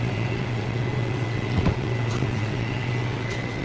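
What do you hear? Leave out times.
Steady low hum of a kitchen appliance.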